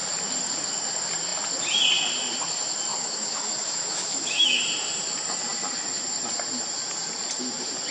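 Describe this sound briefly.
Steady high-pitched drone of insects.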